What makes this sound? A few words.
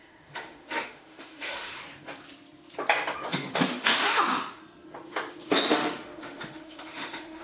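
impact wrench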